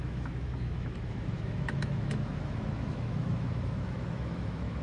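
Steady low mechanical rumble, like a vehicle engine running nearby, with a few light clicks about two seconds in.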